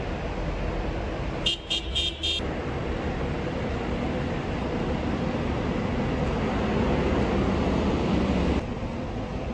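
Traffic noise around a bus station, with a rapid series of short vehicle-horn toots about two seconds in. A lower vehicle rumble builds through the middle and cuts off abruptly near the end.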